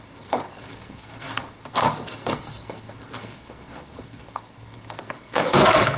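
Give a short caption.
Screwdriver working a clipped-in plastic trim piece on a Honda Civic's rear door panel: scattered small clicks, scrapes and rubs of plastic.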